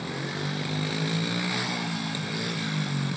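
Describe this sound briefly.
Honda CRF70 dirt bike's small single-cylinder four-stroke engine running under a novice rider's throttle, its pitch rising and falling continually.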